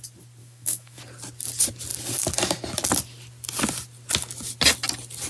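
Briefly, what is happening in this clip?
Stiff plastic shrink-wrap around a stack of plastic dominoes being cut and torn at with scissors: irregular crinkles, snips and clicks. The wrap is tough enough to bend the scissors.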